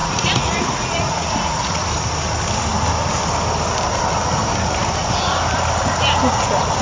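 A horse's hoofbeats at the trot on the sand footing of a dressage arena, with faint voices in the background.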